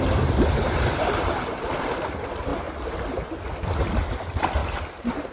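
Wind buffeting the microphone over small sea waves washing against shoreline rocks, fading out near the end.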